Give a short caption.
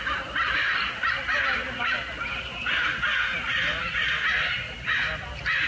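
A dense chorus of many birds calling at once, with harsh calls overlapping continuously.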